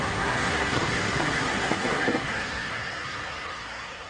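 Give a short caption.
Dutch level-crossing bells ringing steadily while an NS passenger train passes.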